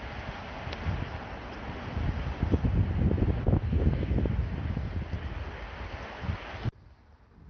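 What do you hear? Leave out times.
Birmingham Roller pigeons cooing.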